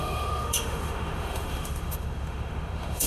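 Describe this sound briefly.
Sand-dredging machine's engine running steadily: a low drone with a thin steady whine over it. A few short sharp clicks cut through.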